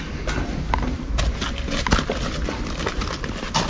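Footsteps going down an open steel grating staircase: shoes knocking and clanking irregularly on the metal treads.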